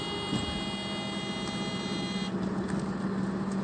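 Car driving, heard from inside the cabin: steady road and engine noise, with a short bump about half a second in and a steady low hum from then on.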